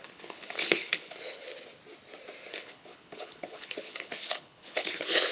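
Handling sounds of a metal steelbook Blu-ray case being turned over in the hands: scattered soft taps, scrapes and rustles, with a longer rustle near the end.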